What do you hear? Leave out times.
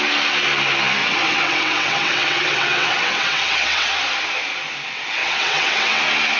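Electric rotary hammer running with its bit chipping into concrete, a loud, steady motor-and-hammering noise.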